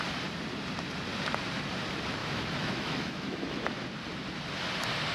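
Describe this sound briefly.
Wind buffeting the microphone in uneven gusts over a steady hiss, loud and continuous.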